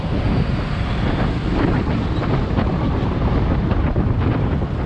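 Wind buffeting the microphone of a camera on a moving bicycle, a loud continuous rumbling rush, with road traffic and nearby motorbikes underneath.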